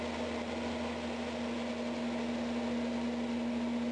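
Haas SL-10 CNC lathe running with its spindle spinning at speed: a steady hum with a hiss over it.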